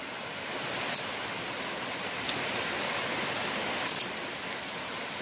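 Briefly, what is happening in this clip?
A stream's water rushing steadily over rocks.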